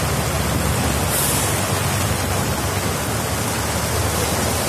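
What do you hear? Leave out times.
Steady rushing noise of heavy rain and floodwater flowing across a road.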